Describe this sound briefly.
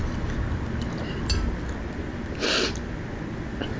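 Eating soup with a metal spoon.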